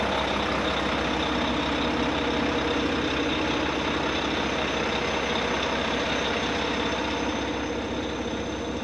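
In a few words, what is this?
truck engine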